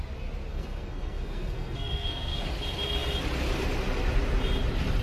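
Steady low rumble of background road traffic, with faint brief high tones about two seconds in and again near the end.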